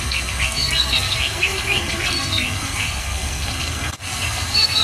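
Small birds chirping rapidly, about three chirps a second with a few thin whistles, over a soft hiss of jalebi batter frying in hot oil in an iron kadai. The sound drops out for an instant about four seconds in.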